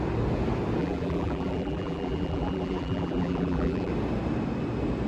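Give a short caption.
New York City subway train running through an underground station.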